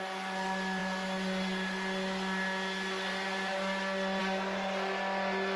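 A small handheld electric power tool running at a constant speed against the edge of an aluminum sheet panel on a steel frame, giving a steady pitch with a hiss over it.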